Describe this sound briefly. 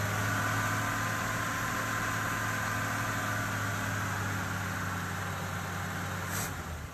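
1969 Ford F250's V8 running on an Edelbrock four-barrel carburetor while its idle mixture screws are turned.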